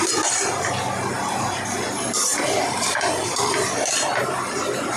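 Metal ladle stirring and scraping thick carrot halwa in a kadhai, with irregular clinks and scrapes against the pan.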